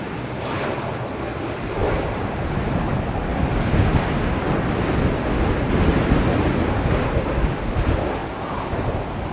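Gale-force wind buffeting the microphone in uneven gusts, over the engine roar of a Gulfstream business jet on its landing roll.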